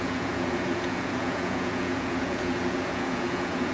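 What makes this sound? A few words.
room hum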